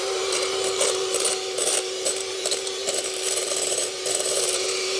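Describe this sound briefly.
Electric hand mixer running at a steady speed with a constant hum, its beaters whisking egg yolks and clicking and scraping against the sides of the bowl.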